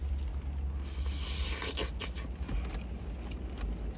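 A fork scraping and clicking in a takeout food bowl: a rustling scrape about a second in, a sharp click just after, then a few lighter clicks. A steady low hum of the car cabin runs underneath.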